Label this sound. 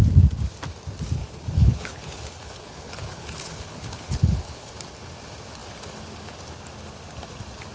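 wind, footsteps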